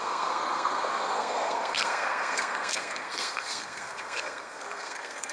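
Steady rushing road and traffic noise heard from a bicycle, easing off in the second half, with two short sharp sounds about one and a half and two and a half seconds in.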